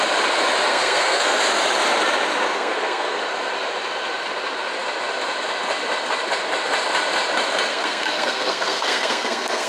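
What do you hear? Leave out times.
Freight cars of a CSX manifest train rolling past with a steady rail rumble and clatter, loudest for the first two-thirds. It eases off as the last cars pass.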